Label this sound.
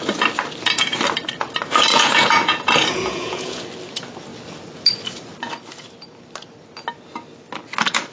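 hammer taps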